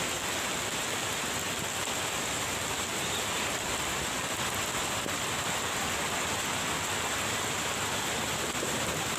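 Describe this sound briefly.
Steady rain falling in a pine forest, an even hiss.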